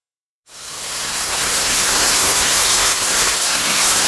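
Dead silence, then a loud, steady hiss of rushing noise, like static or pouring water, fades in under a second in and holds evenly.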